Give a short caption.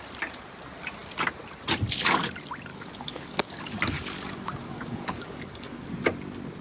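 Kayak paddle dipping into calm water, making a few irregular splashes and drips.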